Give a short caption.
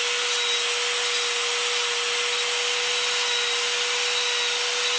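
Handheld rotary carving tool fitted with a coarse green Saburrtooth flame burr, running at high speed and grinding into poplar wood. It is a steady whine at one unchanging pitch over a constant hiss.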